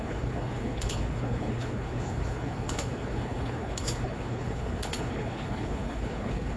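Computer mouse clicking: four sharp double clicks, each a press and release, spaced about a second apart, with a few fainter ticks between, over a steady low hum.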